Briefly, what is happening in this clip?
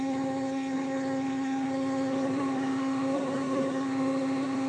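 Spindle of a 1997 Mazak Quick Turn 20 CNC lathe running steadily at 1,500 RPM, a whine of several steady tones.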